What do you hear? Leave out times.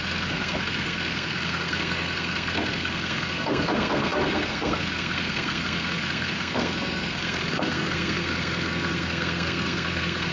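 Combine's diesel engine idling steadily.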